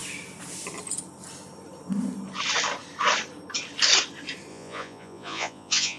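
A spoon stirring chilli-coated goat tripe and onions in an aluminium pressure cooker. From about one and a half seconds in it scrapes against the pot in a run of short, irregular strokes, roughly two a second.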